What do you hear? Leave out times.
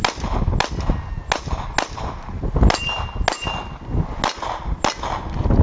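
Glock 21 .45 ACP pistol firing about ten shots in quick pairs, with steel targets clanging and ringing when hit.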